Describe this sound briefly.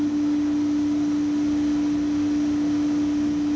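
Laser cutter running a cutting job with a loud, steady hum: one unchanging pitch over a faint hiss.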